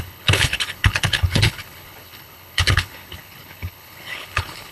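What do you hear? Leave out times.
Computer keyboard typing.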